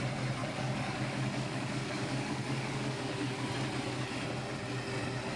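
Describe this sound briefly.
Chrysler 340 four-barrel V8 in a 1971 Plymouth Barracuda idling steadily with the hood open, with a deep, even exhaust note.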